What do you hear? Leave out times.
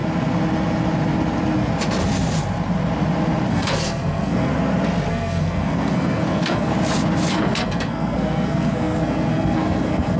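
Komatsu PC78MR-6 compact excavator's 3.26 L four-cylinder turbo diesel running steadily under hydraulic load as the boom, stick and bucket are worked, with a whine that glides up and down in pitch.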